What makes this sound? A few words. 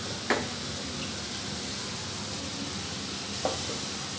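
frying food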